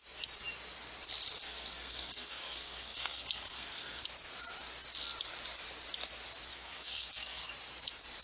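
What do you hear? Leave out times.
Hummingbird chip calls.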